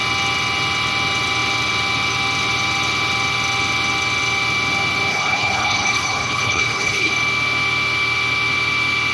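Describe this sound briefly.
Hobby milling machine face-milling a titanium connecting rod with a carbide end mill.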